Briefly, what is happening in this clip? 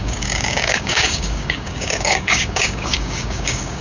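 Scissors cutting paper in irregular runs of snips, with paper rustling and handling between cuts and a couple of short pauses.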